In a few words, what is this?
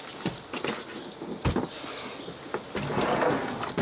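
drill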